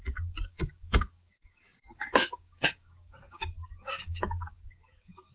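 Computer keyboard keys clicking in a quick run of typing, then a few separate mouse clicks about two and four seconds in.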